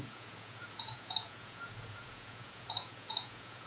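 Computer mouse button clicks: four short, sharp clicks in two pairs, about a second in and again about three seconds in, as keys are selected one by one in the keyboard's lighting software.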